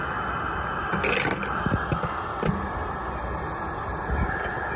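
5-inch gauge LNER B1 live-steam locomotive running with its riding car on a raised track: a steady rushing noise with irregular clacks and knocks, the loudest a cluster about one and a half seconds in and another near three seconds.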